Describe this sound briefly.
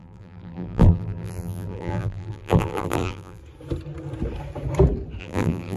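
Wooden furniture being handled and loaded onto a metal dump-trailer bed: irregular knocks and thuds.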